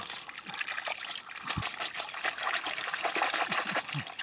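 Wet mud squelching and muddy water dripping and trickling as gloved hands dig through a shallow mud pool and drop small fish into a plastic basket: a dense patter of small wet clicks and splashes, busier in the second half.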